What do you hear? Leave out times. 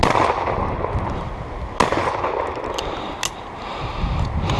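Footsteps brushing through heather.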